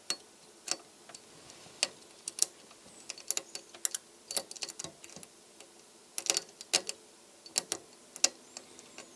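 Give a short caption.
A small screwdriver clicking and scraping against the pins of an STK hybrid amplifier module while a pin is pressed back into the circuit board: scattered sharp clicks.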